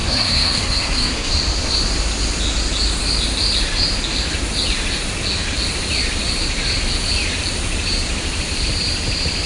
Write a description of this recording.
traffic sound, Bird call, wind, Small road, Forest area